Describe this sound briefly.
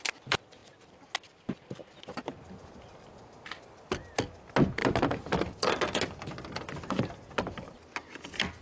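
Plastic Yakima snap-around clamps and loose mounting hardware being handled and fitted around a rifle case handle and a round roof bar: a string of sharp clicks and snaps with a few bursts of rattling clatter.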